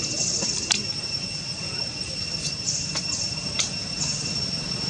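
Insects droning steadily at a high pitch, with a few scattered sharp clicks and a low rumble underneath.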